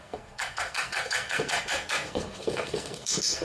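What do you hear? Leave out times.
A Staffordshire bull terrier puppy's claws patter on a parquet floor in a quick run of sharp ticks as it scampers after a plush toy.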